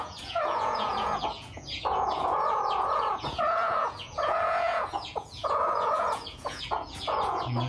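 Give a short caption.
Chickens clucking.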